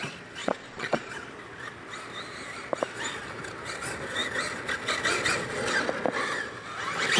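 RC monster truck driving hard on a dirt course: its motor whines, rising and falling with the throttle. There are a few sharp clicks in the first three seconds and a louder knock about seven seconds in.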